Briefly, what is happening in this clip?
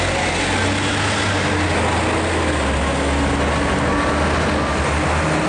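Dense city traffic: vehicle engines idling and moving with a steady low hum and tyre noise.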